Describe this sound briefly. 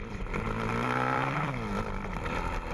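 A vehicle engine running loud, revved up and down over and over.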